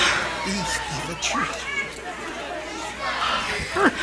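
Indistinct chatter: several voices talking at once, none of them clear.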